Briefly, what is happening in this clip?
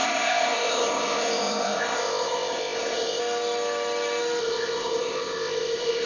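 CNC router spindle running steadily as its bit cuts a groove through an MDF sheet: an even whine of several steady pitches over the hiss of the cut.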